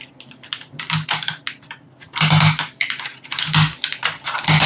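Plastic casing of a bulged laptop battery pack being handled and pried apart on a desk: a run of irregular clicks and knocks, the loudest from about two and a half seconds on.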